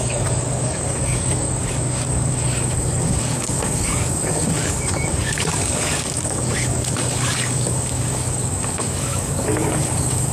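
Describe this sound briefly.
Steady high insect trilling.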